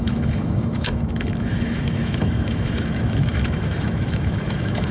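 Steady wind rumble on the microphone with small water ticks against a plastic kayak hull, and one sharp click about a second in.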